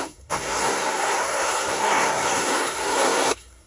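Hot steam iron's soleplate rubbed round over table salt on newspaper, a steady gritty hiss that cuts off suddenly shortly before the end as the iron is lifted. The salt works as an abrasive, scouring limescale off the soleplate.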